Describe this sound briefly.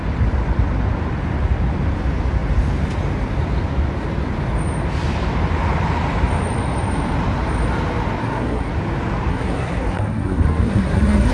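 Diesel coach buses running at a bus terminal, a steady low rumble.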